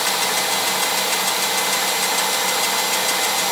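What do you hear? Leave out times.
Wood router mounted in a lathe tool post as a grinder, its motor running steadily at speed as the stone grinds the chuck jaws, with the lathe turning the chuck at its lowest speed.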